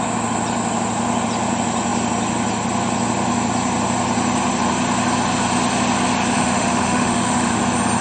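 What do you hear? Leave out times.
Scania R580 truck's V8 diesel engine running steadily, growing gradually louder.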